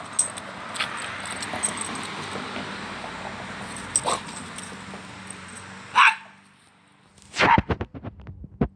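Small dog barking during a game of fetch: one short bark right at the start and a louder one a little past halfway, with rushing noise in between. Near the end comes a quick run of about ten sharp knocks in a second and a half.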